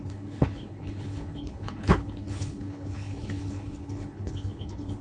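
Light clicks and rattles of coloured pencils in a plastic pencil case as a kitten paws at them, with two sharper clicks, the louder one a little past one and a half seconds in, over a steady low hum.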